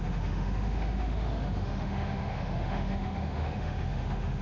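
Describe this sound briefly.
Diesel engines of a silage truck and a Claas Jaguar forage harvester chopping corn, heard from inside the truck's cab.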